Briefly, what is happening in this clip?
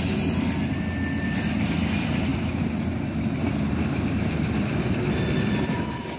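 Freight train rolling slowly past.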